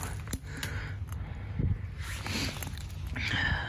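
Light clicks and rustling of a hand reaching through dry twigs, leaf litter and old glass debris, with soft breathing between them.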